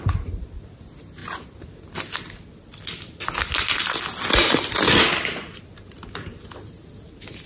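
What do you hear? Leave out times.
Plastic crinkling and rustling as clay piping bags and plastic slime containers are handled, in short irregular bursts.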